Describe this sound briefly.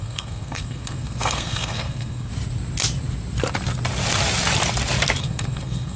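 Dry sticks knocking against each other as they are set into a small fire pit dug in the ground.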